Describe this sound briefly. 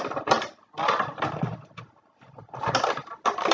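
Rubber bands being stretched and wrapped around an empty cardboard tissue box, the box being handled in several short bursts of rustling and knocking with brief pauses between them.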